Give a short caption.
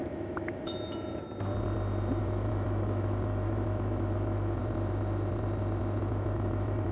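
A 50 W CO2 laser cutter running a cut-and-engrave job on MDF: a steady machine hum with a few faint clicks.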